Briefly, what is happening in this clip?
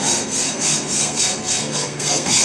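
Hacksaw driven back and forth by a cordless drill.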